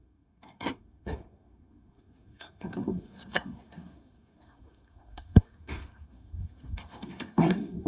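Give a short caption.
A slotted metal spoon clinking and scraping against a stainless steel cooking pot while scooping boiled potatoes and meat out of broth into a bowl.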